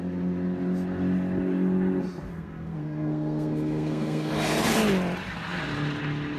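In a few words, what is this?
race car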